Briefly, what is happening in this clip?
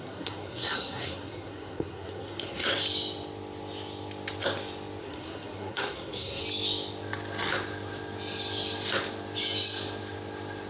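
Kitchen knife chopping cucumber on a wooden cutting board: sharp, irregular knocks of the blade on the wood. Birds chirp in between, over a steady hum.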